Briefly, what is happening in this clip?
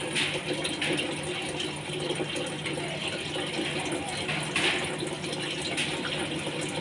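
Aquarium water trickling and circulating steadily over a low, steady pump hum, with a few faint clicks.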